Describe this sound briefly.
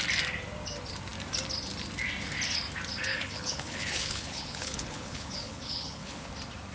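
Small birds chirping over and over in the background.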